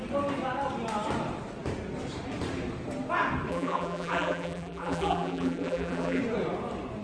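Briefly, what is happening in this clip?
Voices calling out and talking, echoing in a large hall, with scattered short thuds of gloved punches landing and boxers' feet on the ring canvas.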